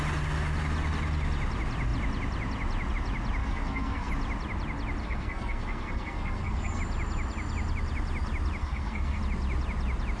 Pza. Legazpi, traffic
traffic lights, cars passing